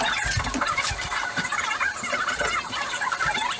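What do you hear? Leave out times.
Dishes being washed and handled by hand at a kitchen sink: repeated clinks and knocks of plates and utensils, with squeaks, over a steady hiss.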